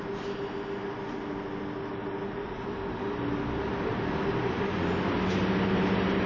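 Running sound of a KiHa 25 diesel railcar, heard from inside the car: a steady engine drone and rail rumble that grows louder about three and a half seconds in, with a faint high whine rising near the end.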